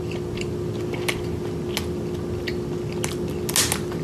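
Close-up chewing of a ham and cheese quesadilla: faint, scattered wet mouth clicks over a steady low hum. One sharp, loud click comes near the end.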